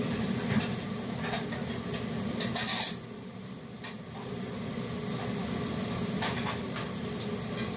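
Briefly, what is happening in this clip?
Commercial wok range burner running with a steady low roar under a wok of sizzling food, with scattered sharp clinks of the metal ladle and pans.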